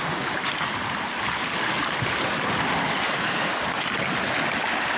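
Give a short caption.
Small waves washing in over the rocks and pebbles at the water's edge: a steady rushing wash, with a few light clicks.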